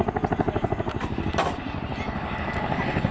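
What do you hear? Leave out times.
Boeing CH-47 Chinook tandem-rotor helicopter flying past, its two rotors giving a fast, even beat over a thin steady turbine whine.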